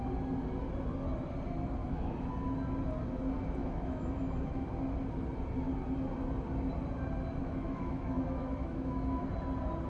112台灣台北市北投區學園路1號國立臺北藝術大學圖書館 - the sound around the pond
the sound inside the bottle